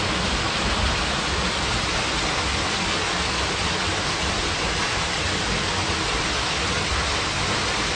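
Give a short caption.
Waterfall pouring down a narrow rock chute into a shallow pool, a steady rush of water.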